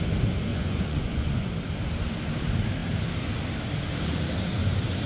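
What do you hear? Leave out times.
Storm surf breaking on a pebble beach, a steady rushing wash of waves, with wind buffeting the microphone.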